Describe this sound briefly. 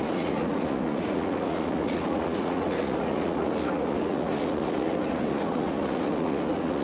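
Metro train running through a tunnel, heard from inside the passenger carriage: a loud, steady rumble of wheels on the rails.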